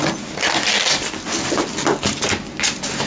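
A heavy Cordura nylon bag and its Velcro flap being handled: an irregular run of short scratchy rustles and crackles as the stiff fabric is folded and pressed.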